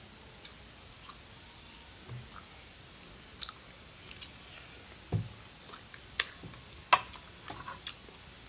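Close-up eating sounds: chewing a mouthful of noodles, with scattered short sharp smacks and clicks. The clicks come larger and more often in the second half.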